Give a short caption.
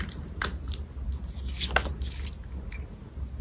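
Paper being handled on a desk with small taps and clicks.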